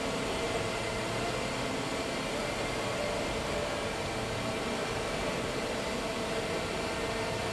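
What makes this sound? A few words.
machinery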